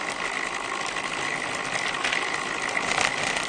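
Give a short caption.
Road bicycle rolling fast downhill on a sealed road, picked up by a rear-mounted camera: steady tyre and riding noise with a thin constant tone, and a few sharp knocks from road bumps.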